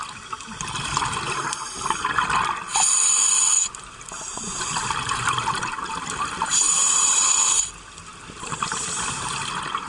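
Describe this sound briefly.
Scuba regulator breathing underwater.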